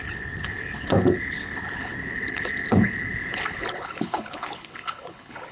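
A frog's long, steady, high trill carries on until about three and a half seconds in, over soft water noise. Two knocks of the canoe's paddle against the hull, about a second and two and a half seconds in, are the loudest sounds.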